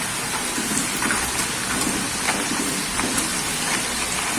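Hot oil sizzling steadily with scattered faint crackles as strands of butter sev dough deep-fry in an iron kadai. The bubbling is still vigorous, so the sev is not yet done.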